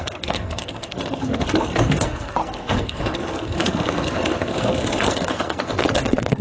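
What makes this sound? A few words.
fish handling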